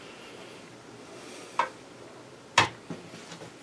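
A few small clicks from handling a battery-powered device that keeps switching itself off, the sharpest just before three seconds in, then a few faint ticks, over quiet room tone.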